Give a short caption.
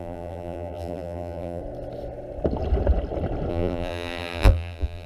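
Underwater sound of a scuba diver breathing through a regulator.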